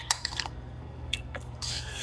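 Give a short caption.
A metal spoon clinking and scraping against a bowl while someone eats, with short noisy bursts of slurping and chewing.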